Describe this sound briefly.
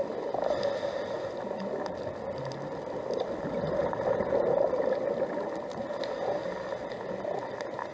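Muffled underwater noise picked up through a camera's waterproof housing, a steady water rush with some bubbling.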